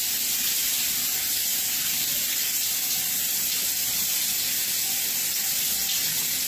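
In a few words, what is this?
water tap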